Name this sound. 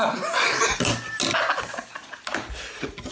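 laughter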